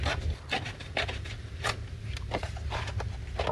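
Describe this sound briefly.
Pink pearlescent cardstock being handled and torn by hand into a small strip: faint, scattered rustles and small crackles of paper.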